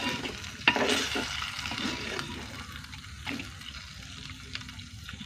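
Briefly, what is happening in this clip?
A wooden spoon stirs chicken curry in a clay pot, scraping through the pieces while the curry sizzles.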